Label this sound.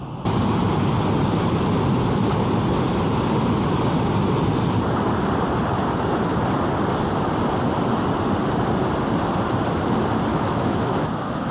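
waterfall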